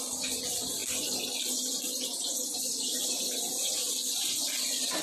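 Commercial LPG wok burners running under the woks, a steady rushing hiss with a faint hum, and a single sharp tick about half a second in.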